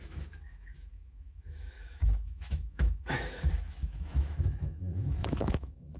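Handling noise from a phone filming in an engine bay: a low rumble and rubbing, with several dull knocks, stopping about five and a half seconds in.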